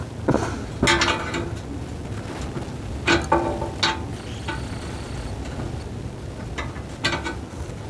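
Irregular clinks and knocks of metal framing parts and bolts being handled, about six in all, a few with a short metallic ring.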